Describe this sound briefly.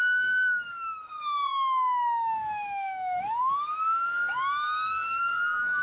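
Fire truck sirens wailing, each cycle rising quickly and falling more slowly, with two sirens overlapping out of step.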